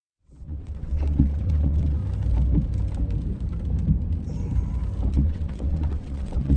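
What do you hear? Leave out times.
Rain ticking on a pickup truck's windshield and roof, heard from inside the cab of a Ford F-150 driving on wet streets, over a steady low road rumble.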